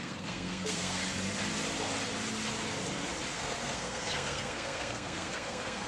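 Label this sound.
pouring water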